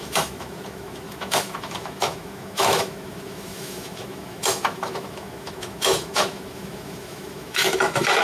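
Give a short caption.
Irregular sharp clicks and knocks of fluorescent tubes and their plastic lampholder fittings being handled while a tube is swapped in a light fixture, with switch clicks, over a steady low hum.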